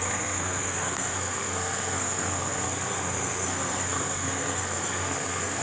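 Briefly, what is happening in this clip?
Crickets chirping in a continuous high-pitched trill with a fast, even pulse, over a steady low hum.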